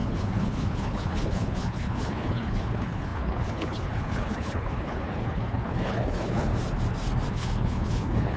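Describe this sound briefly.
Small foam paint roller rubbing wet paint onto a car hood.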